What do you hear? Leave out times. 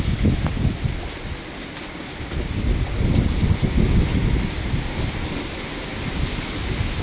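Hurricane wind and heavy rain.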